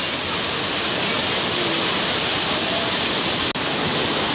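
Rain falling steadily on wet pavement and puddles, a dense even hiss that breaks off for an instant about three and a half seconds in.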